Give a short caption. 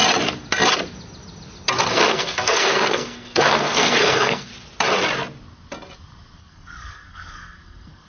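Wet concrete scraped and slid out of a tipped metal wheelbarrow into a post footing form, in repeated loud, gritty scraping bursts.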